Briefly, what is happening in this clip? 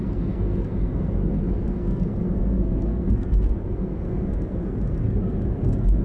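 A car driving slowly on a paved road, its engine and tyre noise a steady low rumble.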